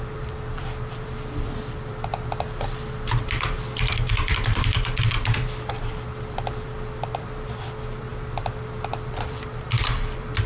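Typing on a computer keyboard: a quick run of keystrokes about three seconds in, with scattered single key clicks before and after and another short burst near the end. A faint steady hum sits underneath.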